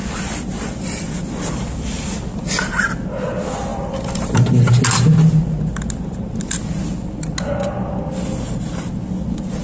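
Small clicks and scrapes of hands handling a Redmi Note 7 Pro's plastic back panel and internal parts during reassembly, with one sharper click about four and a half seconds in.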